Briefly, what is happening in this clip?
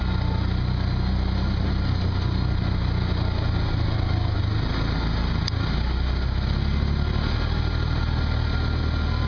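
Off-road vehicle's engine running at a fairly even speed while driving along a dirt trail, its pitch shifting slightly now and then.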